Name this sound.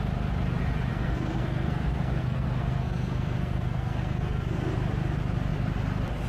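factory ambience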